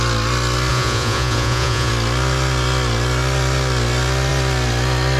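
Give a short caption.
Small petrol engine running, its speed wavering up and down.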